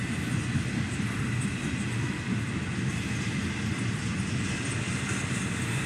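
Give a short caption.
Double-stack intermodal well cars of a CSX freight train rolling past at steady speed: a continuous rumble and clatter of steel wheels on rail.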